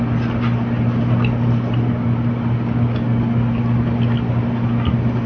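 Soft, scattered small clicks and squishes of fingers picking apart a tilapia cooked in coconut milk, with quiet chewing, over a steady low hum.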